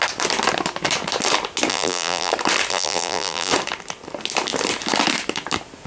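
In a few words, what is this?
plastic packet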